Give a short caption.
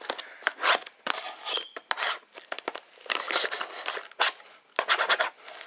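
Plastic and foil wrapping on a Topps Finest trading-card mini box crinkling and tearing as it is pulled open by hand, in irregular sharp bursts.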